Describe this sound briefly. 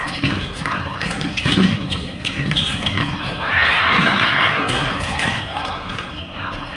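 Sabre fencing in a large hall: fencers' shoes stamping and thudding on the piste amid voices.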